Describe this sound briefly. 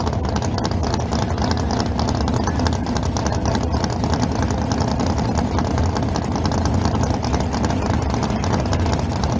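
A drag-race car launching and accelerating hard.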